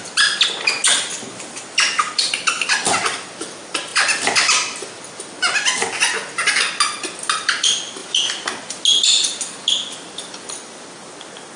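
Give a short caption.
Baby monkey giving short high squeaks and chirps, over a kitchen knife tapping and chopping long beans on a wooden chopping board in quick, irregular strokes.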